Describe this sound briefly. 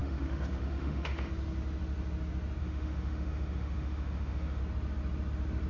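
Hyundai HX140LC 14-tonne crawler excavator working its boom, arm and bucket, its diesel engine running with a steady low drone.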